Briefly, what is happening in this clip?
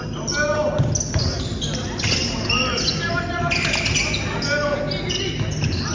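A basketball being dribbled and bounced on the hardwood floor of a school gymnasium during a game, mixed with players' and spectators' voices calling out across the court.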